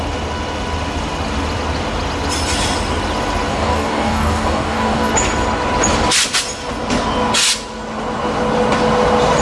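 WAG-9 electric locomotive hauling a freight rake slowly up to and alongside, its running noise growing as it nears. There are two short bursts of hiss about six and seven seconds in. A steady hum with a whine strengthens near the end as the locomotive comes alongside.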